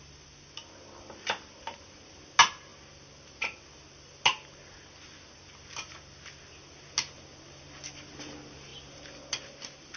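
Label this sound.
food handling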